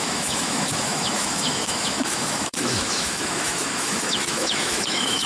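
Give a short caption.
Birds chirping in many quick, short, falling calls over the steady high drone of insects.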